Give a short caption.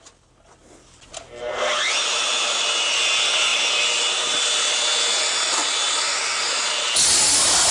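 A few light handling knocks.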